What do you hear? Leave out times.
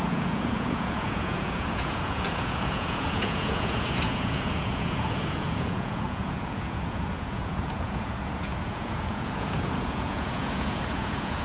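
Street traffic at a signalled intersection.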